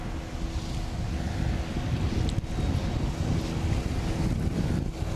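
Wind buffeting the microphone in a loud low rumble, with the steady drone of a motor running in the background.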